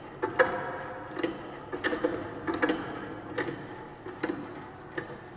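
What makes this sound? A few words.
adjusting screw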